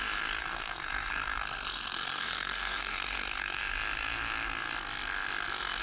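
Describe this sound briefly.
Racing kart engine running hard at high revs, with a low rumble of wind on the onboard microphone.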